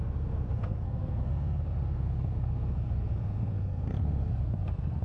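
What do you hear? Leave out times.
Harley-Davidson V-twin motorcycle engine running steadily.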